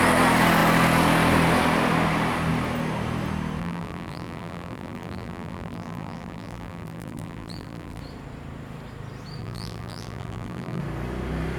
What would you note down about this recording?
Birds singing, Traffic Sound, Zoom H2n MS +XY